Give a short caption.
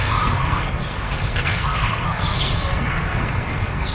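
Outdoor ambience: scattered short bird chirps over a steady low rumble, with a faint steady high tone.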